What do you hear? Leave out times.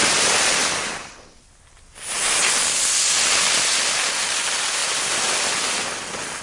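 A bundle of small firework ground spinners hissing as they spray sparks, stuck flat in mud instead of spinning.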